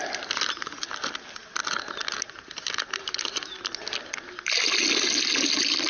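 Water dripping and splashing off a plastic bag held over a river, then a stream of water poured from the bag onto the river surface for about a second and a half, stopping suddenly.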